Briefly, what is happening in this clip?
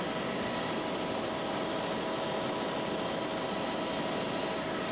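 Helicopter in flight heard from inside the cabin: a steady, loud drone of engine and rotor with a constant whine over it.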